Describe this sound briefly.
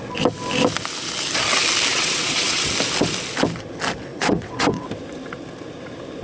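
Fish frying in oil in a pan, sizzling in two long stretches.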